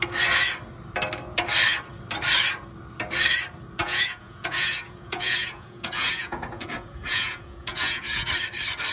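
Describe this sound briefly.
Flat metal scraper blade pushed by hand in repeated strokes across the rusty steel top of a 36-inch Blackstone griddle, scraping off loose flaking rust.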